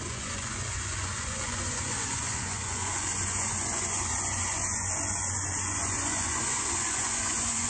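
ATV engine running steadily with a constant hiss over it, growing slowly louder.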